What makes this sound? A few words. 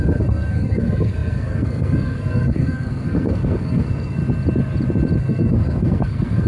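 freight train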